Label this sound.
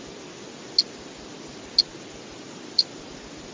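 sound effect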